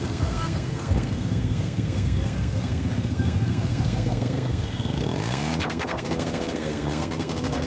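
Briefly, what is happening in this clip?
Many motorcycle engines running and revving at low speed in a slow convoy, with a crowd's voices shouting over them.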